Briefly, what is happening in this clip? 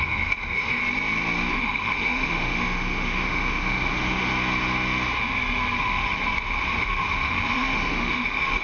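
Rotax engine of a Yamaha Rhino race UTV heard from inside the cockpit, its pitch climbing and dropping several times as the driver accelerates and lifts, over a steady high whine and constant rushing noise.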